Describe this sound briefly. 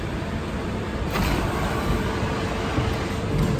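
Automatic flatbed fabric screen-printing machine running.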